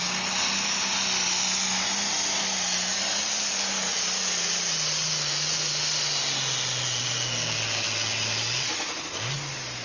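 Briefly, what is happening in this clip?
Hot farm class pulling tractor's diesel engine working hard under load during a pull.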